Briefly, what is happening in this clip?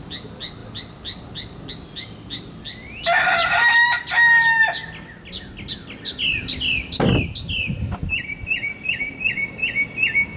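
Birds calling: rapid runs of repeated chirps.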